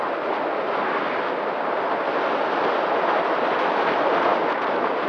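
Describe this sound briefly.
Steady, loud rush of airflow over an onboard action camera's microphone on an electric RC flying wing in flight, with a faint steady hum from the electric motor and propeller underneath.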